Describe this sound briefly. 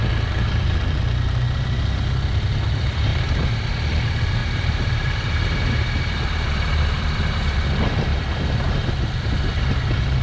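Motorcycle engine running steadily at low road speed, heard from a camera riding on a following motorcycle, with a constant low rumble and faint steady whine.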